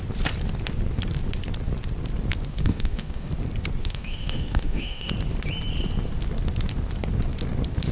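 Fire crackling: a steady low rumble with frequent sharp pops, and three short high chirps around the middle.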